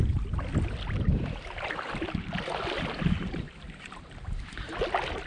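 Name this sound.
wind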